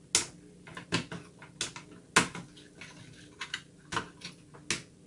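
Sharp plastic clicks of RAM slot retention latches being snapped open and memory sticks pulled from their DIMM slots on a desktop motherboard. There are about seven irregularly spaced clicks over a faint steady hum.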